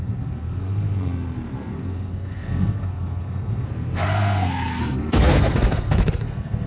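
Road traffic engine hum, then tyres screeching for about a second, followed by a loud crash with a few further bangs as a motorcycle collides and goes down.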